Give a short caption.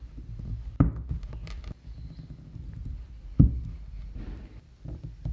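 A knife cutting through a slab of chocolate truffle mixture, its blade knocking on the board with each cut: about a dozen sharp thumps, the last two in quick succession.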